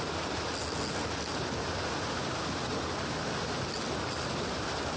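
Steady rushing outdoor noise with a few faint high clicks about a second in and again near four seconds.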